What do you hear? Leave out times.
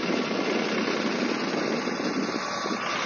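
Farm tractor's diesel engine running steadily as it drives with a loaded-trolley hitch.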